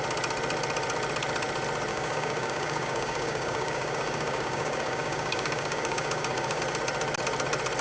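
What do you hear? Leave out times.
An 8 mm film projector running: a steady, rapid mechanical clatter over a constant motor hum.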